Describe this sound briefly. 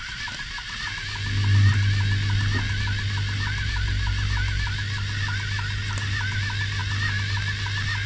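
LEGO Technic motors driving a bank of pneumatic pumps in a steady mechanical whirr with a fast, wavering high edge.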